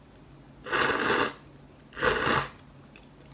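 A person slurping noodles, two loud slurps of about half a second each, a little over a second apart.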